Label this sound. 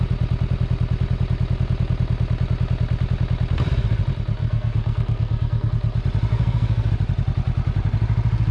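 motorcycle engine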